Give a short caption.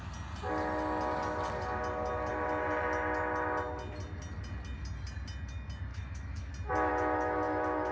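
Approaching diesel freight locomotive's air horn sounding two long blasts.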